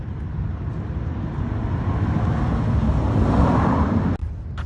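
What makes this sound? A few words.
car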